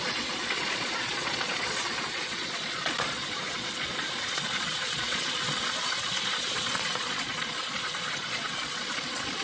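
Pot of pork afritada simmering on the stove, a faint steady sizzling bubble. Two sharp clicks come close together about two and a half seconds in.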